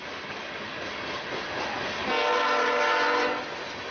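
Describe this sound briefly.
BNSF grain train passing close by.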